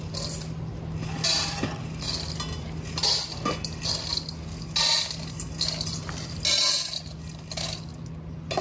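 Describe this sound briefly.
Dry dog kibble rattling out of a stainless steel bowl into a row of stainless steel feeding bowls, with metal bowls clinking against each other, in about a dozen short, irregular bursts.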